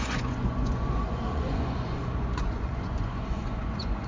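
Steady low rumble inside a car cabin, with a few faint light clicks as a small plastic sauce cup is handled.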